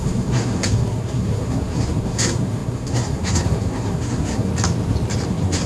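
A dog chewing a hard, dry homemade dog treat: faint, crisp crunches at uneven intervals, about eight in all.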